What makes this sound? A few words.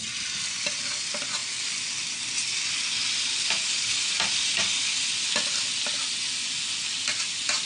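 frying meat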